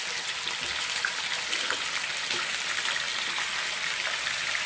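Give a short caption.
Spice-coated chicken quarters shallow-frying in hot oil in a non-stick pan.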